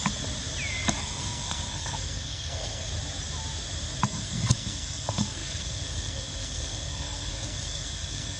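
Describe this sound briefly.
Steady high-pitched chorus of insects.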